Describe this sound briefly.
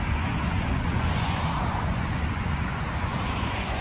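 Steady low rumble of a car moving slowly.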